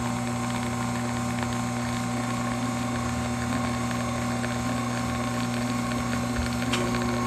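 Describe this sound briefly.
Espresso machine pump humming steadily while an espresso shot is pulled.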